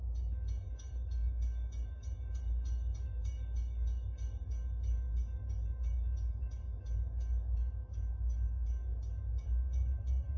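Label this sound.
freight train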